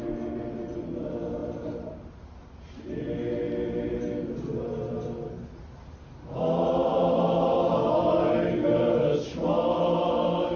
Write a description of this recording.
funeral, choir, hot summer day.